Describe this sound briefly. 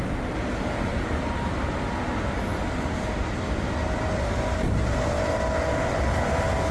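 Rolls-Royce Trent 7000 turbofans of an Airbus A330-941 at takeoff power during its takeoff roll: a steady jet roar with a faint whine, growing louder as the airliner accelerates toward the microphone.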